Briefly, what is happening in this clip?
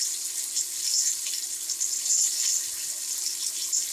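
Flour-dredged chicken breast fillets searing in hot olive oil in a deep pot: steady sizzling with scattered crackles and pops.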